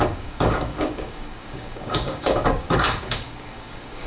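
Plastic wiring-harness clips being worked and pulled out of their holes in a car trunk lid's inner sheet-metal panel: a series of sharp clicks and knocks, the loudest about half a second in and around three seconds.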